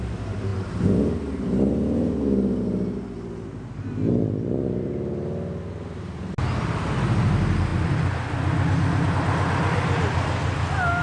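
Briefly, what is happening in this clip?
A turbocharged Subaru WRX's flat-four engine idles.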